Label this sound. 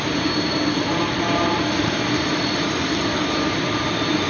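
locomotive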